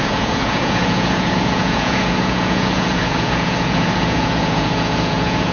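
Steady background hum with a hiss behind it, from a machine running in the room; a low hum tone sets in about half a second in.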